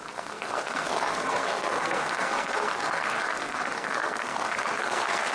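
Applause from a large assembly in a big hall, starting faint and swelling steadily louder.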